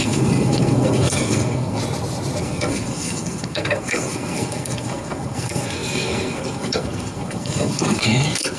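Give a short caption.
A steel wrench clinking and scraping against a rusty rear brake caliper as it works a small 10 mm fitting. The sound comes as irregular sharp metal clinks and short scrapes in a few clusters, with quieter stretches of handling between them.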